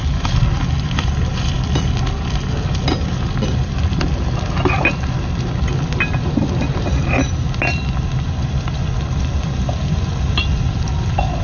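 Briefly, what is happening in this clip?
Sliced onions and vegetables sizzling in a miniature iron wok while a small metal spoon stirs and scrapes them, with sharp clinks of metal on the wok.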